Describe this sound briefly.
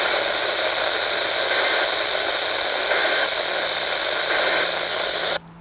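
Handheld RadioShack weather radio's speaker hissing with heavy static, the broadcast all but lost to poor reception.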